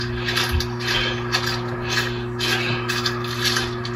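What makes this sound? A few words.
footsteps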